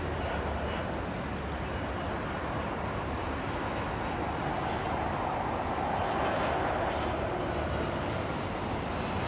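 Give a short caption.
Boeing 767 jet airliner on approach and landing.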